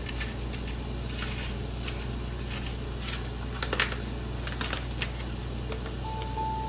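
Light scattered clicks and taps of kitchen handling, spice containers and utensils, while seasoning is put on lamb chops searing in a pan, over a steady low hum. A steady high tone comes in near the end.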